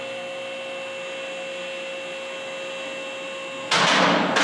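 Hydraulic power unit of a chain-drive four-post lift running steadily as the lift rises, cutting off about four seconds in. Two loud metal clanks follow, a little under a second apart, as the lift settles onto its safety locks.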